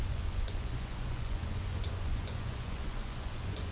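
A few faint computer mouse clicks, about five scattered and spaced irregularly, over a low steady hum.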